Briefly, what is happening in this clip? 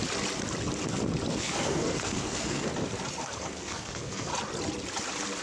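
Wind buffeting the camera's microphone in uneven gusts, over small choppy waves lapping around a kayak.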